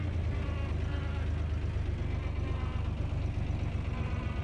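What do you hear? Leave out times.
UTB 445 DT 4x4 tractor's diesel engine running steadily, heard from inside its cab.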